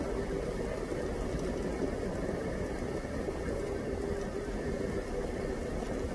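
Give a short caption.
Steady engine and tyre noise of a vehicle travelling along a road, a continuous low drone with a constant hum that holds nearly level throughout.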